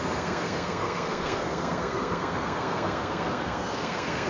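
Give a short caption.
Steady outdoor background noise, an even hiss.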